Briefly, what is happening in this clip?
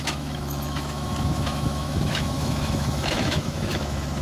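Kubota mini excavator's diesel engine running steadily under working load, with repeated knocks, clanks and cracks as its rake attachment digs through soil and drags brush.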